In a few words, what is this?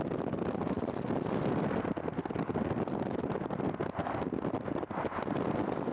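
car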